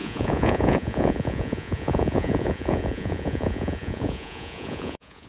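Gusting storm wind buffeting the phone's microphone, a loud uneven rumble over city traffic. It cuts off abruptly about five seconds in, leaving quieter street sound.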